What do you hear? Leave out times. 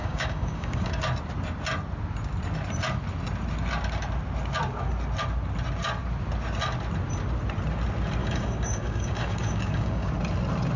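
Propane-fired crack-sealing cart being worked over asphalt.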